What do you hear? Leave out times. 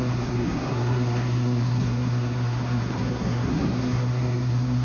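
Husqvarna TS 348XD lawn tractor running steadily while mowing with the cutting deck engaged.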